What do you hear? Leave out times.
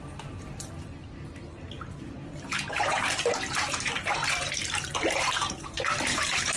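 Water splashing and sloshing in a large stainless steel basin while a baby monkey is washed in it by hand.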